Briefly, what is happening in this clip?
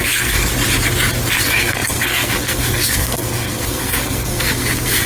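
Ink calligraphy brush stroking across a textured paper card: faint, soft brush-on-paper swishes in a series of strokes, over a low steady hum.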